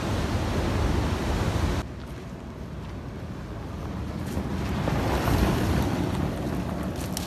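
Wind noise on a phone microphone, loud and low, cutting off abruptly about one and a half seconds in. A quieter outdoor wind rush follows, swelling in the middle, with a few light clicks near the end.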